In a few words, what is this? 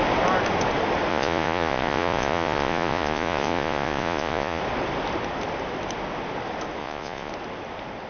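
campfire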